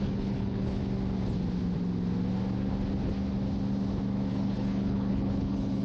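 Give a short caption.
Jet boat engine running steadily at a low, even speed over the rush of water and wind.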